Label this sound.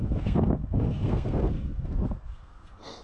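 microphone handling noise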